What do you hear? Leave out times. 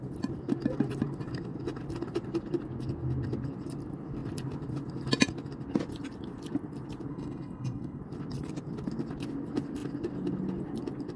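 Chewing of stir-fried rice noodles and cabbage.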